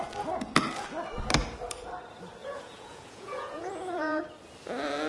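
A few sharp knocks in the first two seconds, then a baby starts to fuss and cry, the wavering cries getting stronger near the end.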